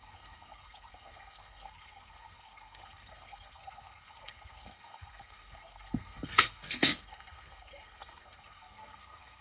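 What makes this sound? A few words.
angle grinder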